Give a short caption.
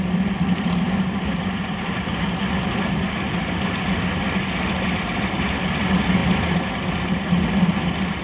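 Steady wind and road noise on a road bike's handlebar-mounted camera while riding at speed: a constant low hum with an even rush of tyre hiss over it.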